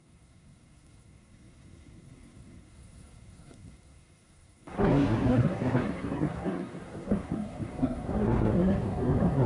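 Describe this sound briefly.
Thunder.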